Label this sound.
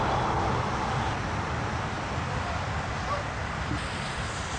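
traffic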